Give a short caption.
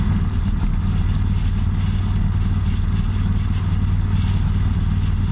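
Steady low engine drone with road and wind noise, heard on board a vehicle cruising at highway speed.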